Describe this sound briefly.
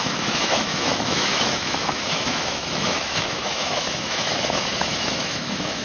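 Plastic sled being pulled over snow: a steady hissing scrape with a few faint scattered clicks.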